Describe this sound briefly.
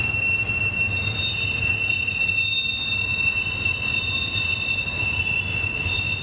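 Steel wheels of a double-stack container train's well cars squealing against the rail as the train rolls through a sharp curve, over a steady low rumble.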